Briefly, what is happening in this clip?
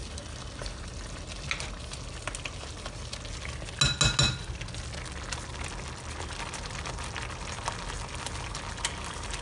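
Chopped vegetables frying in a pan with a faint, steady sizzle, stirred by a utensil that knocks sharply against the pan now and then.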